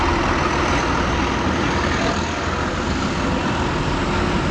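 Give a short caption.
Class 31 and Class 73 diesel locomotives, both with English Electric engines, working in multiple under power as they approach and pass: a heavy, steady engine drone that grows slightly louder.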